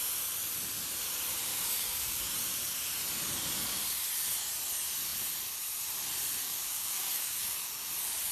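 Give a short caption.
Compressed-air paint spray gun hissing loudly as it sprays a textured bumper coating, the hiss rising and falling as the trigger is worked.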